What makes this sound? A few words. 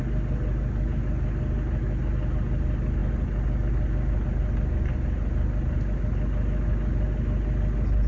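rumble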